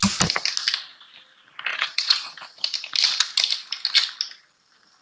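Quick dry crackling and crunching clicks in two spells, the second longer, stopping about four and a half seconds in.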